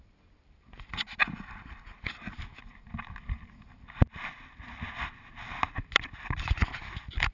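Camera handling noise: scraping and rubbing with sharp knocks as the camera is moved about and pressed against a neoprene wetsuit, starting about half a second in and cutting off abruptly near the end.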